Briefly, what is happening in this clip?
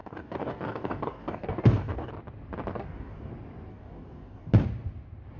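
Fireworks display.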